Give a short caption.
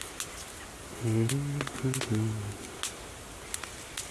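Newly lit campfire of split kindling and wood shavings crackling, with sharp, irregular snaps and pops as the kindling catches.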